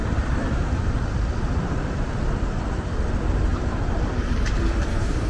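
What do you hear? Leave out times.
City street traffic: cars running on the road at an intersection, a steady low rumble of engines and tyre noise.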